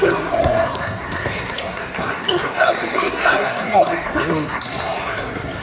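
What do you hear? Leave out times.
Basketball dribbled and bouncing on a hardwood gym floor during play, over voices of players and spectators.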